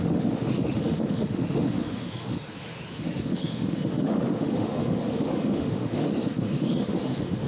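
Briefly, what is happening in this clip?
Outdoor ambience of birds chirping and calling.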